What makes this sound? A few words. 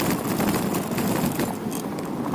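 road noise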